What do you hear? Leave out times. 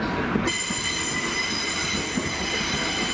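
Train wheels squealing on curved track, a high squeal with many overtones that comes and goes.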